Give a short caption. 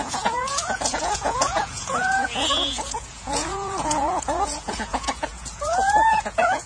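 Several hens clucking as they feed, with short calls that rise and fall in pitch.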